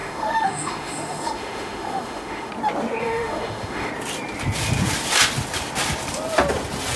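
Young puppies whimpering and yipping in short, high squeaks scattered through the stretch. A sharp knock about five seconds in is the loudest sound, with a lighter one about a second later.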